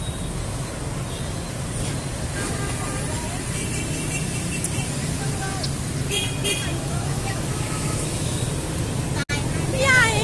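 Street traffic noise, with motorbike and scooter engines running in a steady low rumble and faint voices around. Two short horn beeps come about six seconds in.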